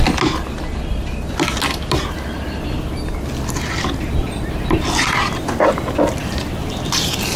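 Knife skinning a grouper fillet on a plastic cutting board: faint scraping with a scattering of short clicks and taps.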